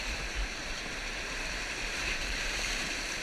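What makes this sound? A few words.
river rapids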